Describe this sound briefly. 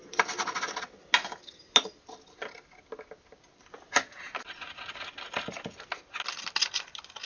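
Swiss Army knife blade carving a wooden spoon by hand: runs of short, sharp scraping cuts as shavings come off the wood, in bursts with brief pauses between.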